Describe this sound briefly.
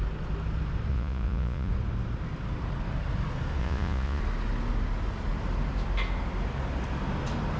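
City street traffic: a steady low rumble of engines and passing vehicles.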